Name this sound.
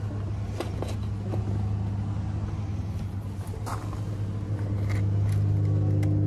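trowel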